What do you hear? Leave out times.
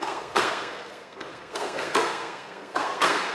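Squash rally.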